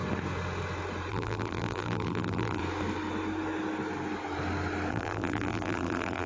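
Sonalika DI 50 RX tractor's diesel engine running steadily under load as its rear rotavator churns through wet soil: an even, unbroken drone with no change in engine speed.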